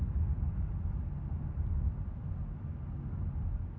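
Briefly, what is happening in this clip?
Steady low rumble of road and engine noise inside a moving car's cabin.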